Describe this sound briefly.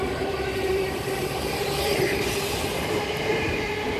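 JR East E233 series 2000-subseries electric commuter train pulling away and accelerating past.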